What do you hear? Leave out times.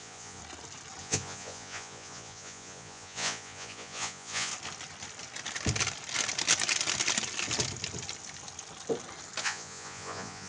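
Thick chickpea, potato and tomato stew simmering in a pan: faint bubbling and sizzling with scattered pops and a sharp click.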